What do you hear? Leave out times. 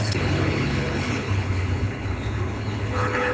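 Hands squishing and mixing raw chicken pieces with spice paste in a steel pot.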